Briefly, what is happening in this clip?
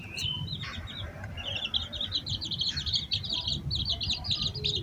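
Chicks peeping: faint, fast runs of high chirps that go on almost without a break, with a few lower, softer calls mixed in.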